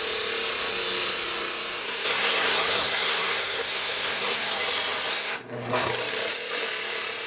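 Abrasive chop saw cutting through steel, a steady grinding whine with a shower of sparks. It breaks off briefly a little past halfway, then resumes.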